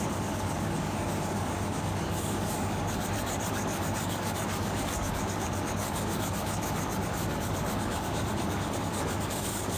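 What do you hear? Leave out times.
Colouring pencil rubbing back and forth on paper as a picture is shaded in, over a steady low hum.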